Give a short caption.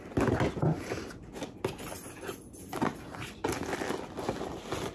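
Packaging being torn open and crinkled by hand: irregular crackling and ripping with sharp snaps, broken by short pauses.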